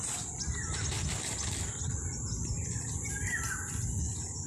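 Insects droning steadily at a high pitch, with a short bird chirp about three and a half seconds in. A few light knocks about one to two seconds in, as fruit is handled.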